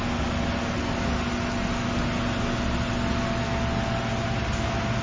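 A steady mechanical hum with a constant low tone and fainter higher tones over a noisy hiss, unchanging throughout.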